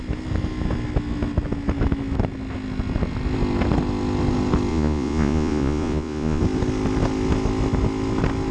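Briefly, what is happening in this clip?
Honda Varadero 125's small V-twin engine running steadily, with wind on the microphone.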